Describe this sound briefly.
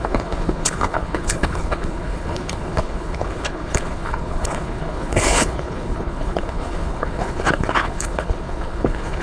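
Close-miked eating of a soft cream dessert: biting and chewing mouth sounds, with a metal spoon scraping and clicking against a moulded pulp tray. Many small clicks run throughout, with a few louder, longer mouth or scraping sounds spread through.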